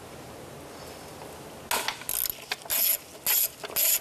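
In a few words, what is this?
ratchet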